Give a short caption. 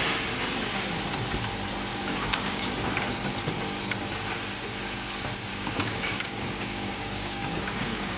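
Automatic insulin syringe barrel and needle assembly machine running: a steady mechanical hum and clatter.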